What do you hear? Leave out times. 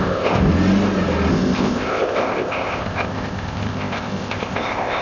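Land Rover Discovery 1's 300Tdi four-cylinder turbo-diesel revved in about three surges as it tries to climb a rock step without a working front locker.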